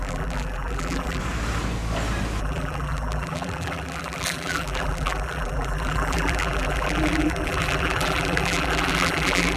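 Heavy diesel machinery running steadily, with a low engine hum. A couple of knocks come about four and a half seconds in, and a broad rushing noise grows louder from about six seconds in.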